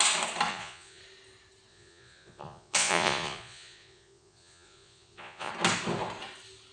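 Rivet gun setting rivets in the kick plates low on a bus's steel side wall: three sharp cracks about three seconds apart, each trailing off briefly, over a faint steady hum.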